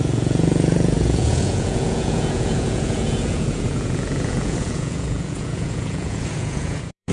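A motor vehicle's engine passing close by over steady street traffic noise, loudest about half a second in. The sound drops out for an instant near the end.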